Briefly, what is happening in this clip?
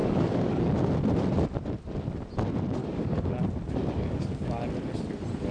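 Wind buffeting the camera microphone.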